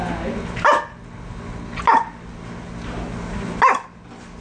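Dog barking three times, single short barks spaced a second or two apart.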